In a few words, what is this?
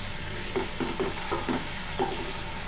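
frying onions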